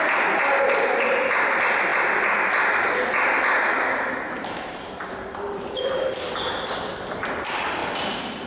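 A table tennis rally: the ball clicks sharply off the bats and the table in a quick irregular run, starting about five seconds in. Before that, a loud wash of crowd voices and noise fills the hall and fades away.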